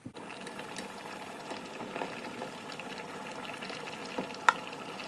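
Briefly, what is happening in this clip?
Azuki beans simmering faintly in a stainless steel pot, with scattered light clicks of a metal ladle against the pot as the scum is skimmed off.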